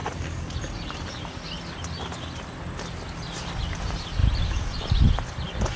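Footsteps of people walking along a garden path, with scattered light clicks. A few low rumbles of buffeting on the microphone come in about four seconds in.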